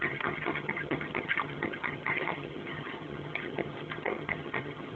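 Metal fork whisking pancake batter in a bowl, clicking and tapping against the bowl in quick irregular strokes that thin out after about two and a half seconds.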